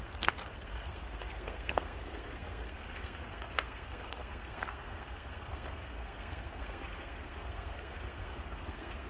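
Steady rushing of stream water, with a few faint short clicks in the first half.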